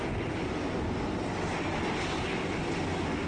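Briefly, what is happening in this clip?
Boeing 787-10's Rolls-Royce Trent 1000 turbofans running at taxi power, a steady rumble with a faint high whine that holds throughout.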